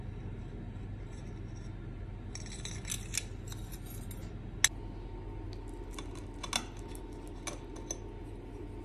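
Metal fork cutting through a slice of peach custard pie with a shortcrust base, with crisp scraping about two seconds in and several sharp clicks of the fork against the ceramic plate, one much louder than the rest, over a steady low hum.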